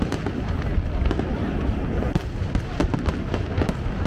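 Aerial fireworks display: shells bursting one after another in a dense run of bangs and crackles, several a second, over a continuous low rumble.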